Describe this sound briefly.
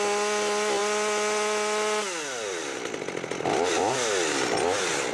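Small two-stroke top-handle chainsaw, a Holzfforma G111 (a Chinese clone of the Stihl MS200T), being revved.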